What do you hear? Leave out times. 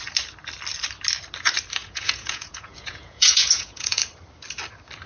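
Plastic clicks and ticks of a 3D-printed articulated bunny's print-in-place joints as its body and legs are bent and twisted by hand, with rubbing and rustling of the plastic segments.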